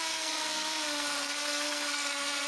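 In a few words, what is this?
drill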